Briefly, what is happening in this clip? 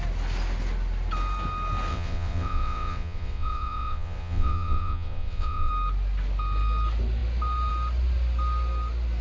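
Diesel engine of a CAT wheel loader running under load.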